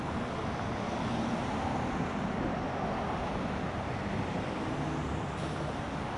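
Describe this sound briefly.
Steady rumble of idling truck engines and highway traffic.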